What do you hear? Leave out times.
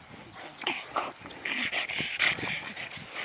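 Dogs vocalising during rough play on grass.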